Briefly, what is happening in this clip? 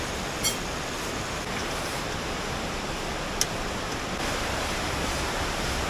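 A steady rushing noise, with three short sharp clicks spread through it.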